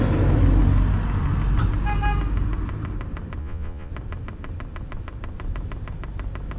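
Diesel heater fuel dosing pump ticking rapidly and evenly while priming, drawing kerosene up the fuel line. A low rumble fills the first couple of seconds, and a short horn-like beep sounds about two seconds in.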